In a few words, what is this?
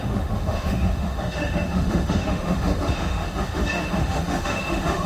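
steam locomotive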